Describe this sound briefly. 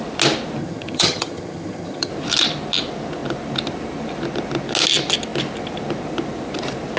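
Small plastic toy candy machine being worked by hand: irregular sharp plastic clicks and light rattles as its knob is turned and the ramune candies inside shift and drop.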